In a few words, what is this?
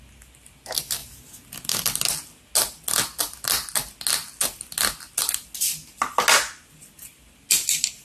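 file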